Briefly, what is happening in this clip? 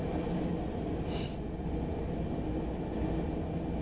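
A Pilatus PC-12's single Pratt & Whitney Canada PT6A turboprop engine and propeller, heard from inside the cabin as the aircraft taxis.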